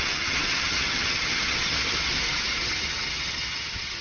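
River rapids rushing, a steady hiss of whitewater that fades out gradually.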